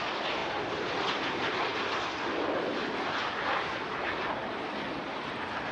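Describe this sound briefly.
Jet engines of Red Arrows BAE Hawk display jets flying a low pass over the airfield: a loud, continuous jet noise that swells and eases in waves.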